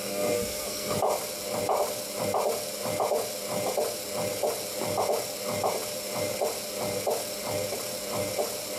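Hoover DYN9144D3X washing machine's drum turning slowly to balance the load before spin: a low motor hum with soft thumps every half second or so as the wet washing tumbles. It keeps failing to balance the load, so the spin will not start.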